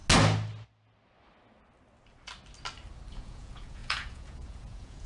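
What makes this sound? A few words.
rifle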